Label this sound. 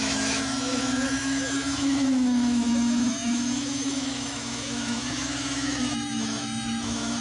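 concrete vibrator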